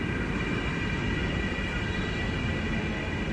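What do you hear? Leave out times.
Boeing 737-800's CFM56-7B turbofan engines running at taxi power, a steady high whine of several tones over a low rumble.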